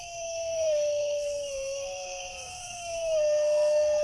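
Dogs howling: long, slowly falling howls from at least two dogs, the second coming in about two seconds in and overlapping the first.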